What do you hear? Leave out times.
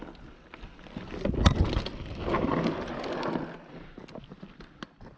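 Mountain bike rolling fast down a dirt singletrack: tyres crunching over the loose surface, with sharp clicks and rattles from the bike over bumps and wind on the microphone.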